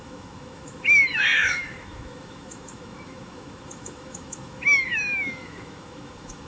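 Common buzzard giving two falling, mewing calls about four seconds apart.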